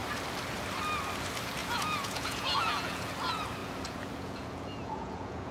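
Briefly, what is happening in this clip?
Outdoor harbour ambience.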